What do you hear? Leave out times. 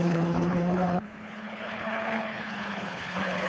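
Suzuki Swift rally car's four-cylinder engine driven hard, its pitch climbing steadily under full throttle and dropping sharply at gear changes and lifts. Several separate passes follow one another, the sound changing abruptly where the shots cut.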